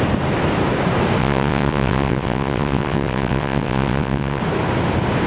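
Niagara's Horseshoe Falls: a huge volume of water pouring over the brink into the plunge pool, heard as a steady, dense rush of water with a deep low rumble.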